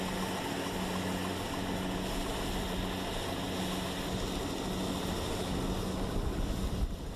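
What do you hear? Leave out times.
Single-cylinder diesel engines of two-wheel walking tractors running steadily under load as they haul trailers of rice sacks through mud. A constant engine drone.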